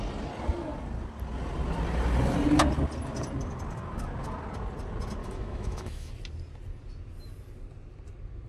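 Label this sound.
dashboard buzzer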